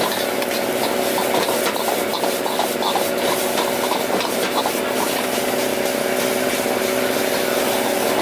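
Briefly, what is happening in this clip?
Fried rice being stir-fried in a wok over a gas burner. The burner gives a steady hissing hum, and a metal ladle repeatedly scrapes and clinks against the wok.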